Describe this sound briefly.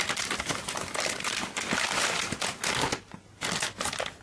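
Crinkly gift wrapping crumpling and rustling in quick irregular bursts as a cat paws and bites at it.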